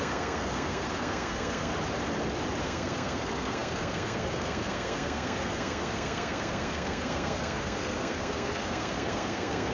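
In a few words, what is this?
firecrackers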